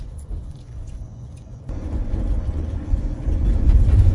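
Engine and road noise of a moving van heard from inside the cabin: a steady low rumble that grows louder and fuller about two seconds in.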